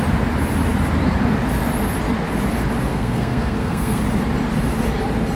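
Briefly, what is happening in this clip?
Steady low rumble of urban background noise.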